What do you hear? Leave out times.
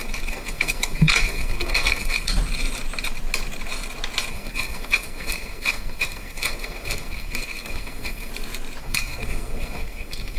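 Light metallic clicks, taps and clinks of hand tools and small parts being handled while the clutch cable is fitted and adjusted on a Kawasaki KLX110 pit bike, in short irregular bursts.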